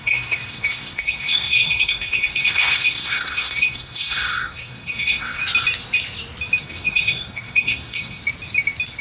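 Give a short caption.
Goat bells tinkling irregularly as goats walk and browse through dry brush, with twigs rustling and snapping.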